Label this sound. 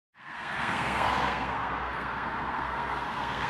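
ambient noise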